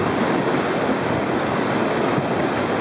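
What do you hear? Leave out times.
White-water river rapids rushing and churning close to the microphone, a loud, steady, unbroken rush of water.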